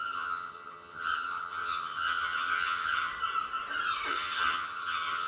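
Many birds chirping at once, a dense chatter of short falling calls with no pauses.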